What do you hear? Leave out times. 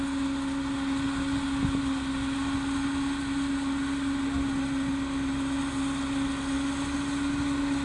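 Tractor-drawn Jumil JM 4200 forage harvester with a full-width header running while it chops standing corn, a steady machine hum at an even pitch that slowly grows louder as it approaches.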